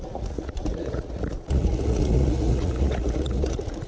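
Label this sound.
wind noise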